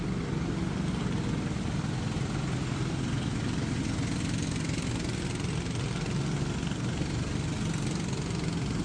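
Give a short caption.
Small petrol go-kart engines running steadily as the karts circle the track.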